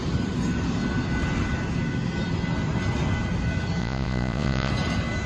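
Union Pacific intermodal freight train rolling past, a steady loud rumble of its cars on the rails.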